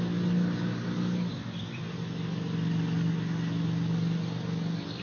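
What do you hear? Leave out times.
Outdoor ambience.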